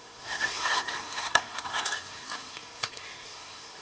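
A metal serving spoon scraping and clinking faintly on a china plate as a stuffed pepper is served: a cluster of soft scrapes and clicks in the first half, then a couple of single light ticks.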